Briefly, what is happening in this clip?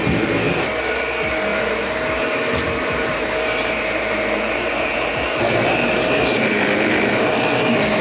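Shark Rotator Professional upright vacuum cleaner running on carpet: a steady motor rush with a constant whine, growing a little louder and softer at times.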